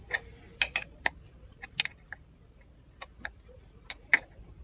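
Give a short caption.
Scattered sharp metallic clicks and taps from a wrench working a lathe chuck, tightening its jaws onto a wooden blank.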